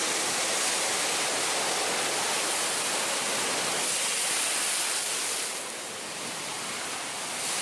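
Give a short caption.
Heavy ocean surf breaking and churning over rocks: a loud, continuous rush of foaming water that swells and eases, with a brief lull late on.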